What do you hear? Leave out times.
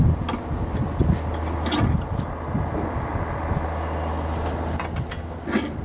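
Steel tie wire being twisted and pulled tight with pliers at the foot of a wooden column formwork box: scattered metallic clicks and scraping, over a steady low engine-like hum.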